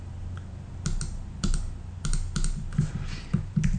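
Irregular light clicks and taps on a computer keyboard, about ten of them starting about a second in, over a faint steady low hum.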